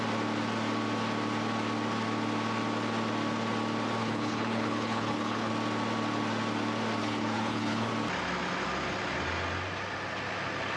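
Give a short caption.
John Deere utility tractor's diesel engine running steadily at an even speed.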